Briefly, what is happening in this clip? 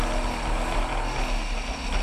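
Jet ski engine running hard, its pitch rising and falling repeatedly as the throttle is worked, over a constant rush of wind and water against the craft.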